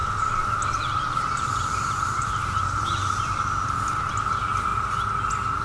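A chorus of cicadas droning in one steady, unbroken buzz, with a few faint bird chirps over it and a low rumble underneath.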